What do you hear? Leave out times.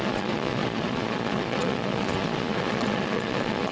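Steady whir of a running fan.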